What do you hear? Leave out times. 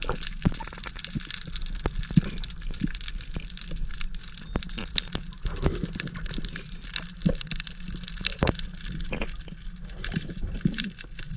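Underwater ambience picked up by a camera in its housing.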